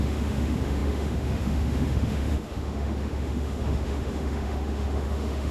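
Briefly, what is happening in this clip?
A boat's motor running steadily under way, a constant low rumble, with wind buffeting the microphone.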